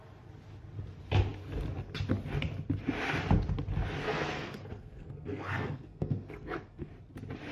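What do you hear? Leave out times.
Zip on a hard-shell suitcase stuffed full of clothes being worked closed: a series of short noisy zipping strokes with knocks and rustling as the lid is pressed down.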